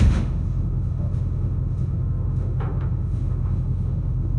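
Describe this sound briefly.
Steady low rumble of a ferry's engines heard from on board, with a faint steady hum above it. A few short knocks break in.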